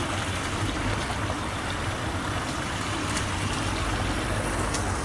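Snowmelt and rain runoff streaming over muddy ground into a storm drain grate: a steady rush of flowing water.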